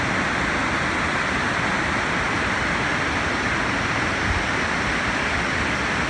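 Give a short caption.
Waterfall cascades in flood, muddy water pouring over rock ledges and churning in the pool below, a steady rush of falling water.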